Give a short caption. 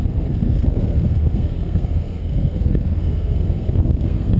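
A vehicle driving, heard from a camera mounted on its rear bike rack: a loud, steady low rumble of road, wind and running gear, with a constant low hum underneath.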